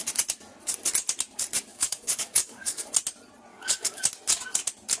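Brake master cylinder being bench-bled by hand, its piston pushed in and released over and over with a screwdriver to force out trapped air: a quick, uneven run of short crisp clicks, several a second.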